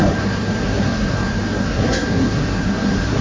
Radiotherapy session. Machinery and lasers.
South Yorkshire, UK, 14 May 2003